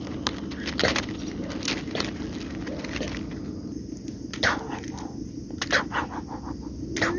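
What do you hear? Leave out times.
Crushed gravel stones clicking and scraping as they are disturbed, in scattered small ticks over a steady low hum.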